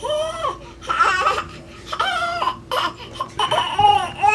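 Infant laughing in a string of about six high-pitched, squeal-like bursts, each rising and falling in pitch.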